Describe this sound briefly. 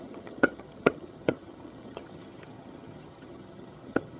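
A series of sharp knocks at uneven intervals.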